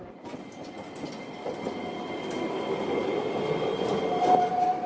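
Iyotetsu 5000-series low-floor streetcar passing close by, its wheels clacking over the rails and crossing, growing louder as it approaches. A steady high whine runs under it, with a brief louder squeal near the end.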